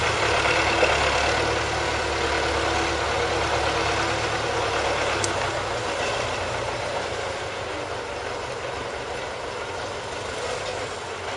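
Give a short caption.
Wheeled front-loader tractor's engine running steadily while it loads cut logs.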